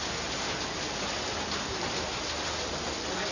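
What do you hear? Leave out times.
Heavy rain mixed with hail falling on a street, a dense steady hiss with many small sharp pattering impacts.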